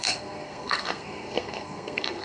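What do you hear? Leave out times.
Chewing and gnawing on a chicken leg bone, with scattered sharp crunches and clicks.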